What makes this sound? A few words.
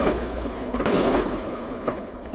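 fireworks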